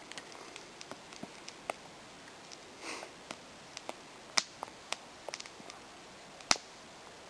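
Small wood campfire crackling: scattered sharp pops at irregular intervals, the loudest about six and a half seconds in. A soft breathy hiss comes around three seconds in.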